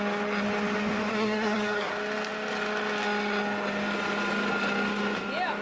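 Blender motor running steadily with a constant hum, blending ice, frozen fruit and spinach into a green smoothie.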